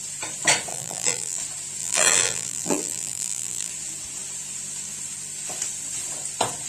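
Chopped onions being knocked off a plastic cutting board with a wooden spoon into a pan of frying meat and peppers. There is one short, loud clatter about one and a half seconds in, then a low sizzle with a few light knocks of the spoon.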